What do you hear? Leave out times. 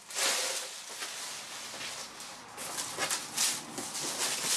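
Clear plastic stretch wrap crinkling and rustling as it is pulled and peeled off a large cardboard box, with irregular crackles and short sharp clicks.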